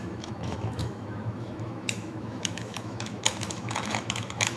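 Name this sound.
plastic wrapper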